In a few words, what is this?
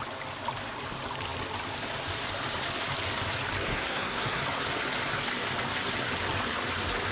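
waterfall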